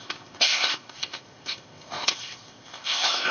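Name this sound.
knife cutting paper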